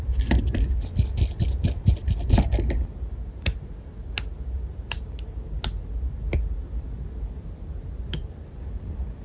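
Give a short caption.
Fingers handling a small scale-model spoked wheel with wire spokes.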